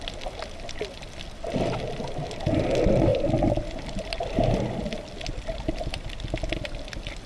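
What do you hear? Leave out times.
Underwater sound heard through a GoPro's waterproof housing.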